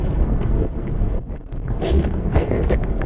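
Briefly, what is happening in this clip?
Close-miked eating: a person biting and chewing braised pork, with many short wet mouth clicks over a constant low rumble.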